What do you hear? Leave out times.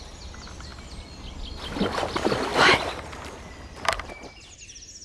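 Marsh ambience with small birds chirping now and then.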